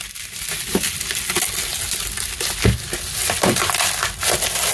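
Bubble wrap crinkling and rustling as it is unwrapped by hand, with many irregular sharp crackles.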